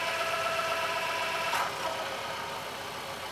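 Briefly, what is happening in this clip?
Knocks and clicks of climbing into a tractor cab.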